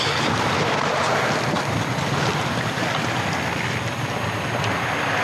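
Steady outdoor wind and sea noise, with a few faint short sounds and a small click about one and a half seconds in.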